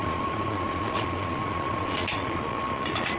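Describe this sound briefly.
Pot of meat-and-potato curry simmering over a steady hum with a constant high whine.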